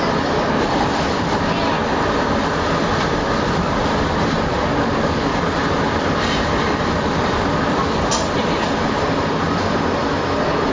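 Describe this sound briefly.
Fukui Railway 610-series high-floor tram running on street track, heard from inside the cab: a steady rumble of motors and wheels on rails.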